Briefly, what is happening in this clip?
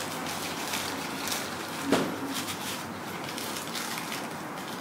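A dog eating roast pork out of a plastic bag.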